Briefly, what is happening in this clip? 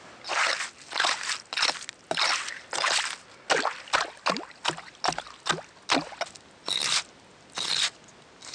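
Axe chopping into lake ice to open a fishing hole.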